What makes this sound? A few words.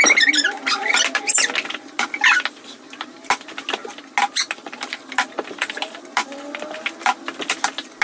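water bottle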